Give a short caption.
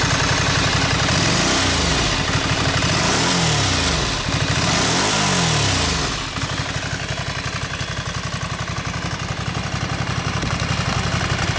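Ducati Scrambler Sixty2's 399 cc air-cooled L-twin running through its stock exhaust.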